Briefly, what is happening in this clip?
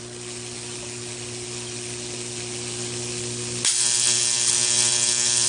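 Electrical transformer hum growing steadily louder.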